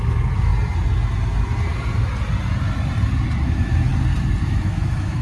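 Tanker truck's diesel engine idling, a steady low hum.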